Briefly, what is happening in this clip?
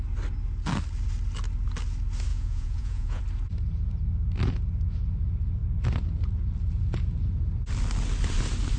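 Net wrap being cut and pulled off round hay bales: rustling and scraping of the plastic wrap and hay.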